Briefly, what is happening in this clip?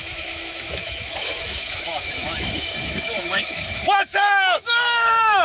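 Boat engine and sea noise run steadily.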